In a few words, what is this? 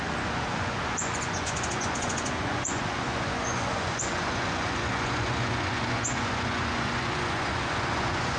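songbird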